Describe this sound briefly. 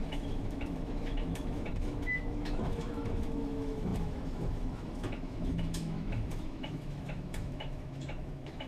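Zhongtong LCK6113SHEVG hybrid bus heard from inside while underway: a steady drivetrain hum with a whine that glides down and up as the speed changes, and frequent rattles and knocks from the body and fittings.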